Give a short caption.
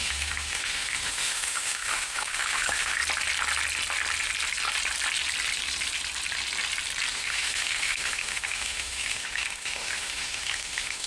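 Chicken pieces frying in hot oil in a wok: a steady, dense crackling sizzle with many small pops.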